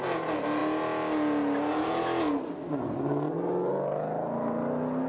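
Dodge Challenger's engine revving hard as it pulls away under full throttle, spinning its rear tyres into a burnout. The revs climb and hold, fall briefly a little past the middle, then climb again.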